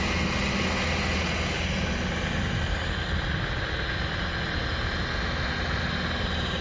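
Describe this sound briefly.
DeWalt 20V Atomic cordless drill running steadily, turning a drill-paddle propeller in the water to push two lashed-together kayaks.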